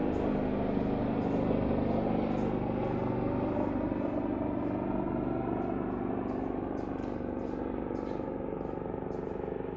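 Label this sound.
vehicle engine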